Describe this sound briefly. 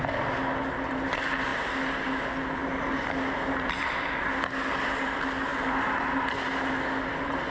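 Ice hockey play: skate blades scraping and carving on the ice as a steady rushing noise.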